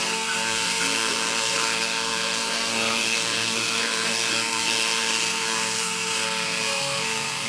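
Metal hand file scraping back and forth along a thin silver rod, a steady rasping hiss.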